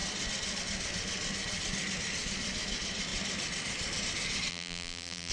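Locomotive engine running steadily with a low hum, a hiss swelling about four and a half seconds in.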